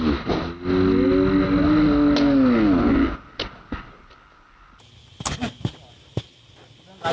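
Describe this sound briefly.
Sepak takraw rally: the sharp knocks of the ball being kicked and headed back and forth, with players' short shouts between the kicks.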